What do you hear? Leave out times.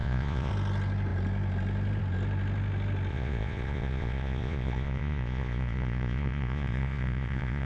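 Komatsu D20 crawler bulldozer's diesel engine running steadily at an even speed.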